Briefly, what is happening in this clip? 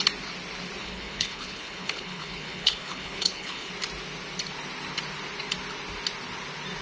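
Irregular sharp, crisp clicks and crunches of a mouth chewing raw bilimbi (belimbing sayur) fruit close to the microphone, over a faint steady background hum.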